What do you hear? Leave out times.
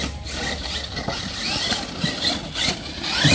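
Electric RC monster truck on a Losi LMT chassis driving hard over dirt. Its motor and gears whine high, rising and falling over and over with the throttle, and it lands from jumps with repeated sharp knocks.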